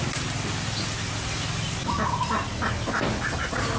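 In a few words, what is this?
knife; poultry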